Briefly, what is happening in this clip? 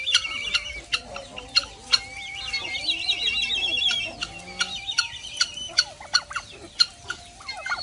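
Mixed flock of domestic turkeys, helmeted guineafowl and chickens calling.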